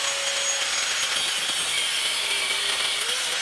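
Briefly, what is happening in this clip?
Angle grinder with a cut-off disc cutting into car leaf-spring steel: a steady motor whine that sags in pitch several times as the disc bites into the cut and rises back as it eases off.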